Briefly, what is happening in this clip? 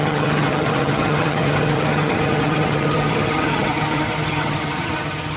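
Engine-driven Metax MP7 high-pressure pump unit running steadily under pressure.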